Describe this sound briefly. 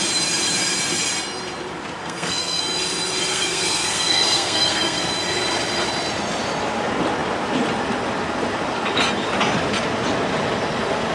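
ALCo RS32 diesel locomotives running as they pull a freight train past, growing louder as they approach.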